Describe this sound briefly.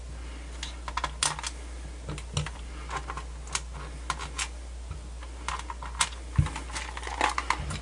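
Irregular clicks and taps of hands handling the hard plastic case of a Sony Discman portable CD player during reassembly.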